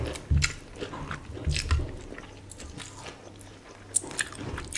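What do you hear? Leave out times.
Close-miked chewing and wet mouth sounds of two people eating rice and curry with their hands: many irregular short clicks mixed with soft low thumps.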